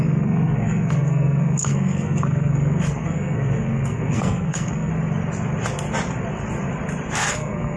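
Light clicks, taps and rubbing of plastic parts being handled as the plastic top cover is fitted over a Stihl MS250 chainsaw's cylinder, with a short rustle near the end. A steady low hum runs underneath.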